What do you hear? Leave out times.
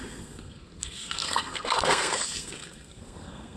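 A hooked fish splashing at the water's surface beside a small boat, with light sloshing and a few soft knocks.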